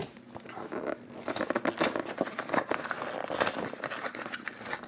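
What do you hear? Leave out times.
Clear plastic blister packaging crinkling and its cardboard backing tearing as a small toy figure is pushed out of a toy multipack: an irregular run of crackles and sharp snaps.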